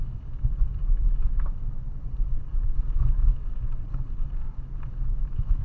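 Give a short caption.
Bicycle tyres rolling over a loose gravel track, under a steady low rumble of wind buffeting a helmet-mounted camera's microphone, with small scattered ticks of grit.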